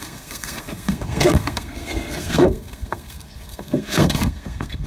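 Scuffling and knocking against wood, with rustling in wood-shaving bedding, as a chicken moves in a wooden coop. There are three louder scrapes, about one and a half seconds in, near the middle and about a second before the end.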